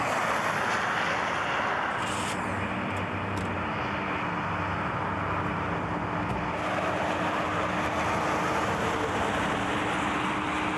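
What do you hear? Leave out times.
Motor vehicle noise: a rushing sound that swells and fades several times.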